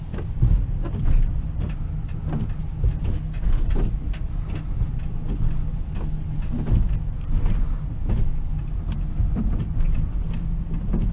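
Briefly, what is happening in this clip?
Car driving slowly on a snow-covered road, heard from inside the cabin: a steady low rumble of tyres and engine, with faint scattered ticks and knocks.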